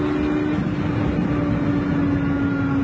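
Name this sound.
car engine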